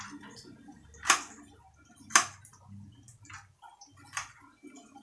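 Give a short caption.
Knife cutting fried tofu into cubes on a ceramic plate: soft cutting with a series of clicks where the blade strikes the plate.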